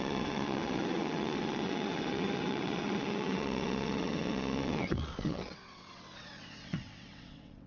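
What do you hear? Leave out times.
Drill running a cheap 2-inch hole saw through wooden roof decking boards to cut vent holes.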